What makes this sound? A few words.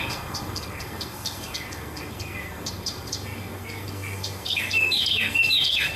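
songbird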